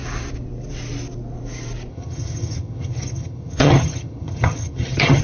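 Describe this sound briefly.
Glue stick rubbed over paper in short hissy strokes.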